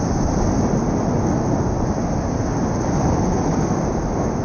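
Steady rushing outdoor noise of wind and sea on a rocky shoreline, with no distinct events.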